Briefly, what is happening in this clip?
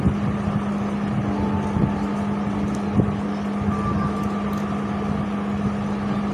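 A steady low hum at one pitch over a constant background rumble, with a few faint clicks.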